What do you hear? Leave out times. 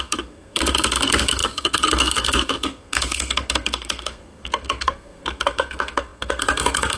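Motospeed CK61 budget 60% mechanical keyboard, its large stabilized keys (Enter, Backspace, right Shift) pressed rapidly again and again in several bursts of quick clicking. The clatter shows off its stabilizers, which are really pretty bad.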